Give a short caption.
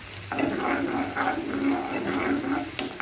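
Sliced onions sizzling in hot oil in a non-stick kadai while a steel spoon stirs and scrapes them in repeated strokes.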